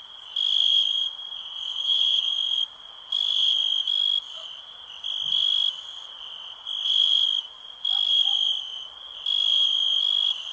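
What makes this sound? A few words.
crickets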